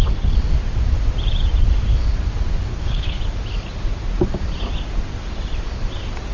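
Wind buffeting the microphone with a steady low rumble, with short high chirps recurring every second or so and a single click about four seconds in.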